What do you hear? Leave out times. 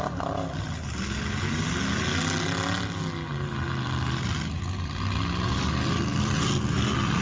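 Engines of several full-size demolition derby pickup trucks revving up and falling off again and again as they drive and ram each other, loud throughout.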